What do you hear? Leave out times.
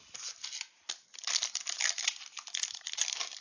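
A few light clicks and taps.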